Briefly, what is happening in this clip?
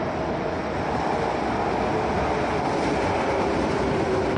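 Toei 5300-series subway train pulling into an underground station, its running noise building up as it enters and passes.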